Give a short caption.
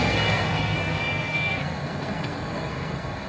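EMD diesel switcher locomotive running and moving with a train.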